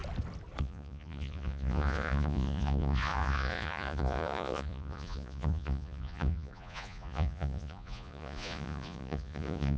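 Kayak paddling: paddle blades splashing and swishing through the water, with a longer wash between about one and a half and four and a half seconds in, then scattered sharp knocks and drips. Wind rumbles on the microphone throughout.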